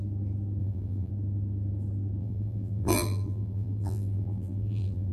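A steady low electrical hum, with a short spoon scrape or clink about three seconds in and two fainter ones after it, as avocado flesh is scooped from its skin into a bowl.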